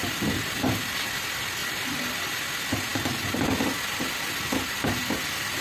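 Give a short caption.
Chopped herbs frying in an aluminium pan with a soft steady sizzle.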